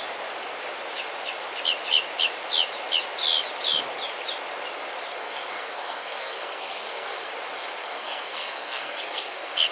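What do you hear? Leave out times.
Outdoor ambience: a steady hiss broken by short runs of high, quick chirps.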